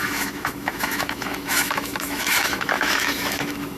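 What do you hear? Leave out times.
Hands handling a plastic Blu-ray case on a wooden table.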